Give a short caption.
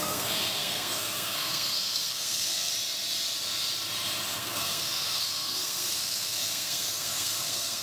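CNC milling machine's high-speed spindle cutting a plastic eyeglass frame: a steady hissing whir with thin steady whine tones.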